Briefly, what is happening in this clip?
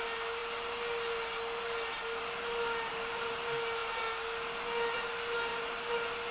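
Electric die grinder running with a steady whine, its Saburrtooth carbide taper bit rasping away wood as it shapes the carving.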